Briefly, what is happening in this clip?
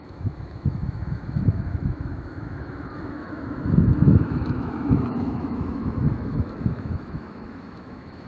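Wind buffeting the microphone in irregular gusts.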